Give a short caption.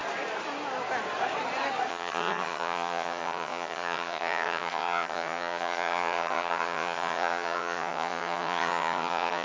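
Crowd chatter: many people talking at once in a steady, loud babble, with no single voice standing out.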